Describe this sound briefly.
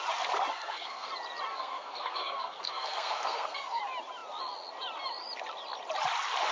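A flock of many birds calling over one another, a dense chatter of short rising and falling calls, with three brief swells of rushing noise.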